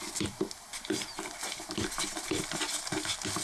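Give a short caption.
Irregular small clicks, taps and scrapes of a screwdriver turning terminal screws on a ceramic lamp socket and of its metal parts being handled.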